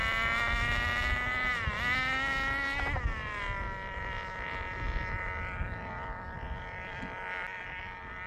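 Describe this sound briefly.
HPI Nitro Star T-15 two-stroke nitro engine of a 1/10 RC touring car at high revs, its pitch rising and falling as it accelerates and shifts.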